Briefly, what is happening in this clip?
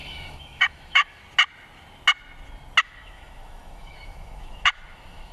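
Turkey yelps.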